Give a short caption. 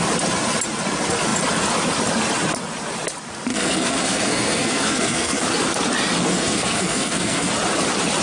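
Large knife chopping into the husk of a green coconut.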